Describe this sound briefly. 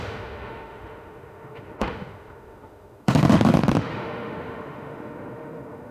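Aerial firework shells bursting.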